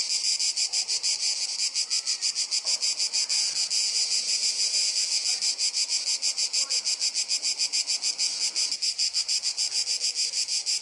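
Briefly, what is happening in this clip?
Summer insects singing in a steady, high-pitched chorus of rapid, even pulses that never lets up.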